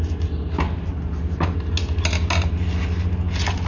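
Hands handling and rubbing seasoning into a whole raw mojarra on a plate: scattered light taps and clicks, over a steady low hum.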